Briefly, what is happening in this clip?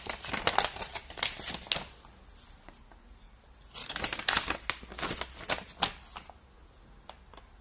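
Paper instruction leaflet being unfolded and handled.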